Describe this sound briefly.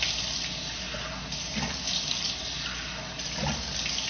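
Bathroom sink tap running, with water splashing as a face is rinsed at the basin.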